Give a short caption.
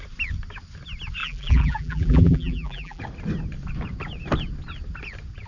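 A flock of Cornish Cross broiler chickens clucking and cheeping continuously with short, high chirps.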